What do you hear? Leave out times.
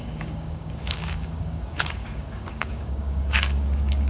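Insects chirping steadily outdoors in an even, high-pitched pulse, with a low steady hum underneath.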